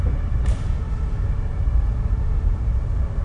a swarm of birds in the trees of the backyard, raindrops
the city, the country & me: october 24, 2014
99 facets of rain
Berlin, Germany